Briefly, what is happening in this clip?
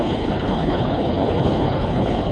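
Big ocean waves breaking and washing over coastal rocks.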